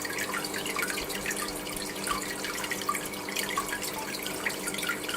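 Water trickling and dripping into an aquarium: a continuous patter of small, irregular splashes, over a steady low hum.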